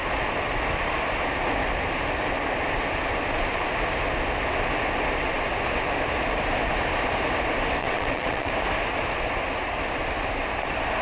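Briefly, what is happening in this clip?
Steady hiss of wheels rolling at speed over wet asphalt, mixed with wind rushing past the microphone.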